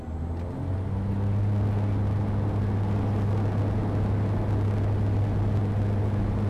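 Turboprop airliner's engine and propeller heard from inside the cabin, powering up about a second in to a loud, steady, low propeller hum as take-off power is set for the take-off run.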